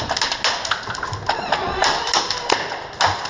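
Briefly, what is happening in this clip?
Tippmann M4 airsoft rifle fired on semi-automatic: scattered sharp shots.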